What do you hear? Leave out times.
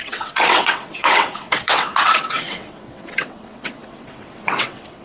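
Handling noise from a handheld phone.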